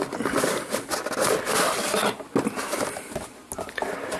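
Cardboard packaging being handled: an inner box slid out of a cardboard carton, with irregular scraping and rustling and a few sharp knocks.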